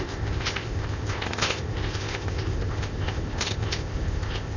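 Paper burger wrapper crinkling in the hands, with faint chewing and biting, in irregular short crisp rustles.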